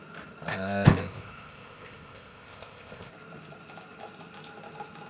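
Water pouring faintly and steadily from an electric kettle, with a brief burst of a man's voice about half a second in.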